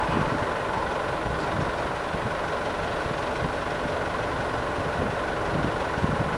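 Heavy diesel construction machinery running steadily at a trench dig: a faint, even, low engine noise with no distinct events.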